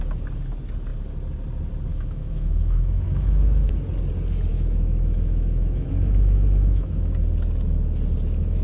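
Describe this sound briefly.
Car driving along a rutted dirt track, heard from inside the cabin: an uneven low rumble with scattered rattles and clicks as it goes over the bumps.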